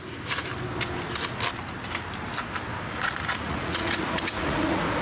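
Utility knife blade slicing down through a ribbed plastic pet mat, giving a fast, irregular run of crisp ticks and crackles as it cuts across the ribs.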